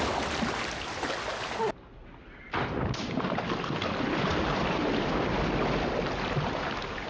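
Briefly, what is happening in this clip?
Water splashing and gushing out of a giant water balloon as a child lands on it, heard in two long stretches that each cut off abruptly.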